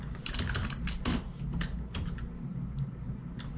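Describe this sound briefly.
Typing on a computer keyboard: a run of irregular keystroke clicks over a faint steady low hum.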